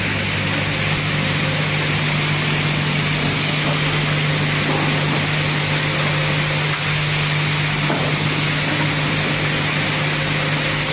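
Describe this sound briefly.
Automatic orbital tube-cutting and countersinking machine running steadily on copper tube.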